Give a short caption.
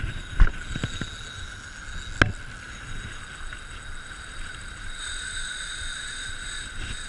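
Handling noise from a fishing rod and reel held close to the microphone: uneven knocks and rustles with a few sharper taps, over a faint steady high whine.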